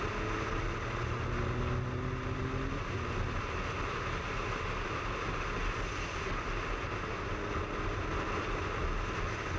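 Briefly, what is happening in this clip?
Triumph Speed Triple's three-cylinder engine on the move, its pitch climbing in several slow rises that break off at the gear changes, under a loud, steady rush of wind.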